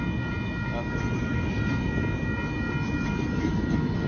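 Double-stack container cars of a BNSF intermodal freight train rolling past close by: a loud, steady rumble and clatter of steel wheels on the rails, with a few faint steady high tones above it.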